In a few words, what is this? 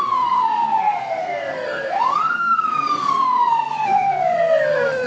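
siren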